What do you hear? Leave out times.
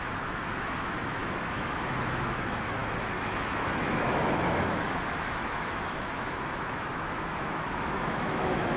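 Steady rumble of storm wind mixed with a twin-turboprop airliner's engines as it lands and rolls out, rising and falling several times.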